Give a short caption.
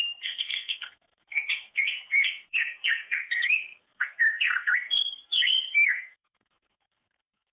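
Cucak ijo (green leafbird) singing in long bursts of rapid, varied chattering and whistled notes.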